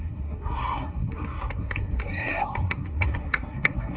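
People shouting across an outdoor soccer field, with wind rumbling on the microphone. A run of quick sharp clicks, about four a second, comes in the second half.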